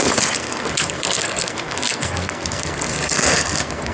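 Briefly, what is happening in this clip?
Close-up eating sounds of crispy fried chicken: small bites and mouth clicks.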